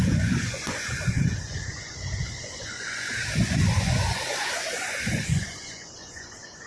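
Steady hiss of ocean surf washing on a sandy beach, with low muffled thumps every second or so.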